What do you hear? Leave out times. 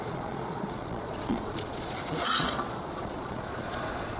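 A metal pot clinking and knocking now and then as palm toddy is poured from it into a clay pot.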